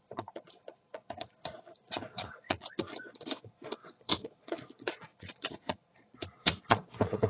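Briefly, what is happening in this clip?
Handling noises close to the microphone: irregular clicks, knocks and rattles of a small device and other objects being picked up and moved about.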